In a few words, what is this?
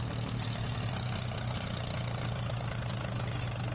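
electric motor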